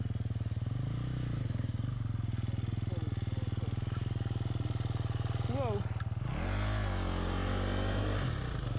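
Enduro motorbike engine idling, with a short rev about half a second in and a longer rev, held for about two seconds, starting around six and a half seconds in.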